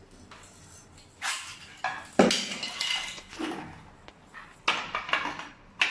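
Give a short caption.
Chrome shower fittings being handled against a tiled wall.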